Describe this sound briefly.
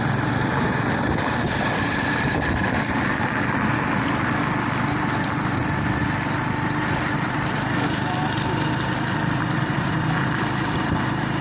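A motor vehicle running steadily along a road, heard from on board, with engine hum and road and wind noise.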